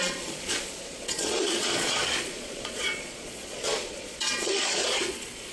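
A metal spoon scraping and stirring chicken masala around a large aluminium cooking pot. There are about seven irregular scraping strokes, some with a brief metallic ring, over a low sizzle of the masala frying.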